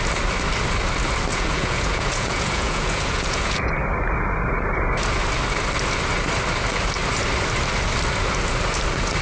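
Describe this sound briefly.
Rainwater pouring in a thin stream from a drain outlet in a wall and splashing onto the street, a steady watery splashing.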